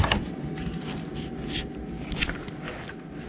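Handling noise from a camera held right against the hands and paper: scattered taps, scrapes and rustles, with a low rumble underneath.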